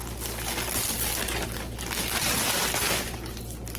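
Crinkling of packaging as jewelry is unwrapped and handled, a few small clicks among it, loudest a little past halfway, over a low steady hum.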